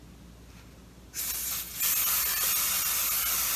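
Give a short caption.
Preval aerosol spray unit hissing as it sprays alcohol-based body paint.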